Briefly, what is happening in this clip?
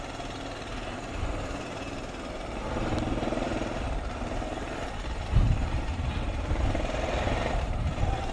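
ATV engine running while riding over a rough dirt trail, with low thumps from bumps in the ground.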